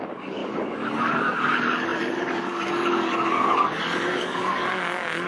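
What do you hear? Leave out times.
Rear-wheel-drive S13 Nissan hatchback drifting: the engine revs up and down with the throttle while the spinning rear tyres squeal and skid. The engine pitch swings repeatedly.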